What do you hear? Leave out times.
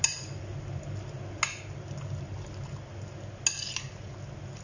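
Chicken marinade being stirred in a bowl.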